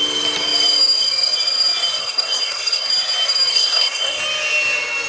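Twilight Express sleeper train's 24 series coaches slowing to a stop, their brakes and wheels giving a loud, steady high-pitched squeal of several tones that shift near the end as the train halts.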